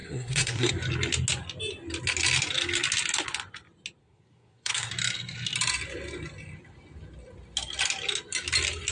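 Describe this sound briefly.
Small plastic balls rattling and clicking as they roll down a plastic building-block marble run and spin around its funnels.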